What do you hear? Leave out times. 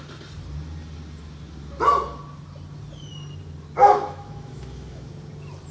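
Dog barking.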